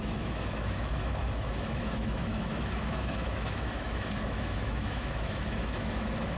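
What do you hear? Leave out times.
Small fishing boat's engine running steadily with a low hum.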